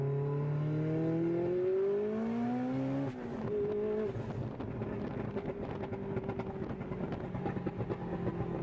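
Built Mitsubishi Lancer Evolution X's turbocharged 2.0-litre four-cylinder accelerating hard, heard from inside the cabin: the engine note climbs for about four seconds, drops at a gear change, then pulls steadily again in the next gear with a rougher, rattling edge.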